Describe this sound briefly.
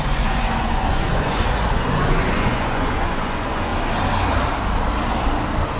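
Town-centre road traffic: vehicles passing.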